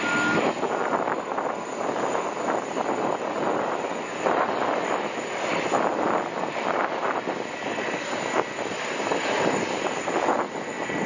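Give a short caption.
Airbus A321neo's jet engines at takeoff power during the takeoff roll and lift-off, a continuous rushing noise that flutters and crackles in loudness.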